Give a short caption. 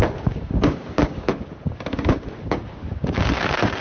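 Fireworks display going off: a fast, irregular string of sharp bangs and pops, with a few louder stretches of dense hissing crackle.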